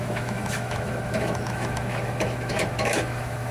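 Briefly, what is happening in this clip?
Plastic water tubing and quick-connect fittings being handled against a portable water purifier's hard case.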